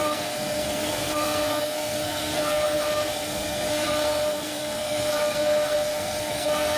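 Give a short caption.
CNC wood router's spindle running and cutting grooves into MDF board: a steady whine over a constant hiss, its higher tone coming and going as the bit works through the cuts.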